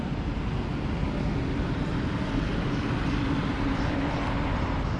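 Busy street ambience: a steady rumble of road traffic, with a low engine hum that stands out about one and a half seconds in and fades a couple of seconds later.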